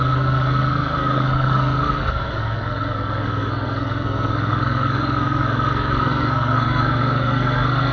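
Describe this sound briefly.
Engine of a moving road vehicle running at a steady speed, with road and wind noise, heard from a camera mounted on the vehicle. It holds one even pitch throughout.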